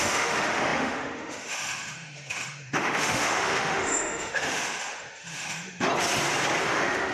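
Mechanical crimped wire mesh machine running, with a loud clattering impact about every three seconds (three strokes here), each fading out before the next. A low hum sounds between the strokes.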